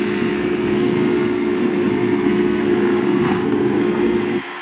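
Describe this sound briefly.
McNeilus refuse truck's engine raised to a higher speed to drive the body hydraulics, a steady hum with a held tone.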